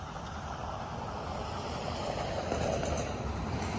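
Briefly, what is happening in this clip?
Traffic noise from a vehicle passing on the street.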